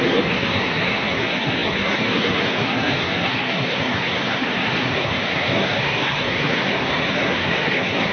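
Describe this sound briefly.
Rushing floodwater of a swollen mountain river pouring over rocks: a steady, loud rush of water.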